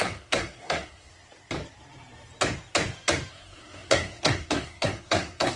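Repeated sharp blows of a hand tool on wood, about three a second, with a short break about one and a half seconds in.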